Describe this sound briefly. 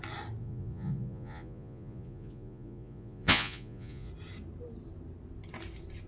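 Braided earphone cable being untangled by hand: soft rustling and rubbing of the cable.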